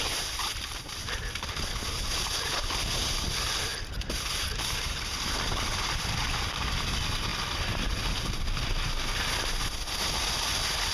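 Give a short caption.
Wind buffeting the microphone during a fast descent on snow, with the scrape and hiss of edges sliding over rough, sun-cupped spring snow.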